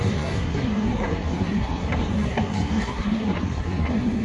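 Light rail tram standing at the platform, its onboard equipment humming steadily, with a light regular ticking about twice a second.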